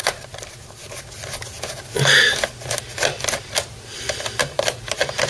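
A screwdriver turning out the small screw of the memory cover on a Compaq Presario CQ57 laptop's plastic underside: scattered light clicks and ticks, more frequent in the second half, with a brief scrape about two seconds in.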